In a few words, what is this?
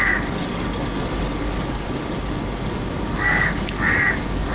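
bird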